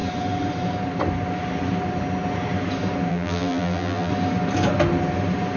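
CNC router with a linear automatic tool changer moving its spindle head along the gantry to the tool rack, over a steady machine hum with a constant tone. There are a couple of sharp clicks, and a short hiss comes near the end.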